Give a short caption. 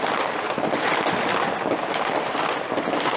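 Fireworks crackling.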